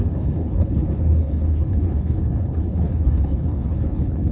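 Steady, deep cabin noise of an Airbus A320-family jet airliner on its landing approach: the turbofan engines and the air rushing past the fuselage, heard from a window seat.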